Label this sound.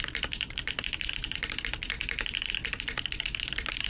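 mechanical keyboard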